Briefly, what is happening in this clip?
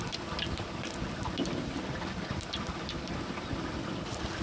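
Food cooking in a pan: liquid bubbling steadily.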